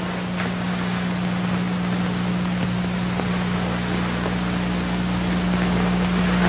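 Steady hiss with a low hum, growing slightly louder, and one short knock near the end.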